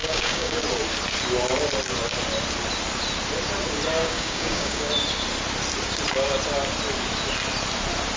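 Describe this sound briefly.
Open-air background: a steady low rumble with faint distant voices coming and going. A few short, sharp clicks or chirps are scattered through it.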